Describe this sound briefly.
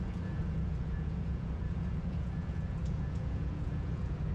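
Amtrak Superliner passenger train rolling slowly out of the station in heavy rain: a steady low rumble under the hiss of the rain.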